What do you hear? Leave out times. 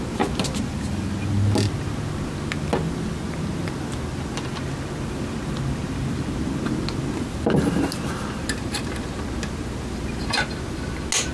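Copper wire being bent and handled with small jewellery pliers, making scattered light metallic clicks and clinks.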